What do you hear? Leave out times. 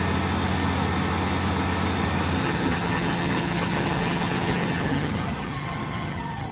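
Diesel engine of a Tadano CREVO 250 rough-terrain crane. It idles.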